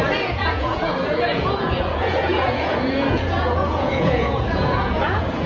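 Background chatter of many people talking at once in a busy café, steady throughout, with no single voice standing out.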